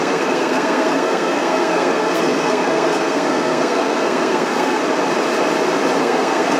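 Steady whir of a car's cabin ventilation, the heater fan blowing air, with a constant low hum underneath.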